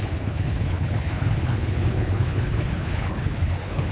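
Steady low rumble of outdoor street background noise, with no distinct events.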